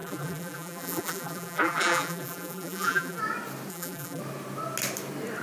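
Thin rubber loom bands pulled by hand until they tear. There is a sharp snap about one and a half seconds in, the loudest sound, and a smaller snap about four and a half seconds in.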